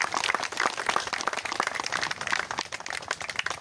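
A small crowd applauding with hand claps, dying away just before the end.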